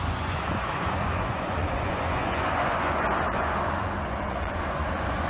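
Freeway traffic noise: the steady hiss of cars on a multi-lane road, swelling around the middle as a vehicle passes, over a low rumble.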